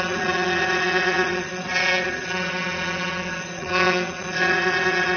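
A 1.5 kW water-cooled CNC router spindle whines steadily as a quarter-inch ball end mill cuts aluminum. The cutting noise swells louder about every two seconds as the tool works through each pass.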